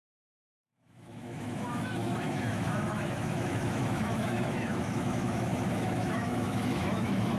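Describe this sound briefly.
A 1965 Chevelle SS's engine running steadily as the car drives slowly past, with voices in the background.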